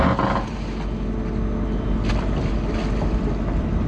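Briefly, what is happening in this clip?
Hydraulic excavator's diesel engine running steadily under load while the bucket digs in a waterlogged ditch, with repeated knocks and clanks from the bucket and arm.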